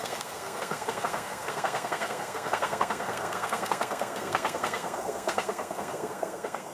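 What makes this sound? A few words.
train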